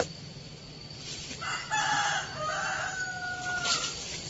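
A rooster crowing once, faintly: a drawn-out call of about two seconds that ends on a long held note. A sharp knock sounds just after the start.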